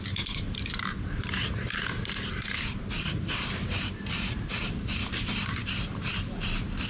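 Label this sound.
spray can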